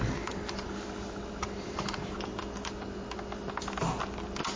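Scattered light clicks and taps, two louder ones near the end, over a faint steady hum.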